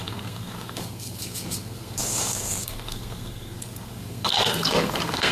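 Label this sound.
oil pouring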